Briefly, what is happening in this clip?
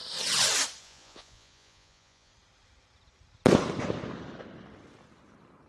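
Fireworks going off. A sharp bang echoes away.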